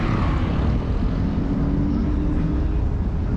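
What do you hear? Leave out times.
Steady low rumble of wind and road noise from an electric scooter riding along a city street, picked up by a camera on its handlebars.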